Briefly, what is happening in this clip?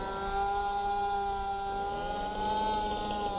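Radio-controlled racing boat's small two-stroke engine running at high revs.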